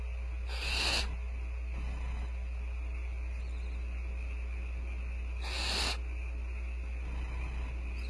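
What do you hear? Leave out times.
Barn owl nestlings giving hoarse, hissing begging calls: about a dozen short rasps at irregular intervals.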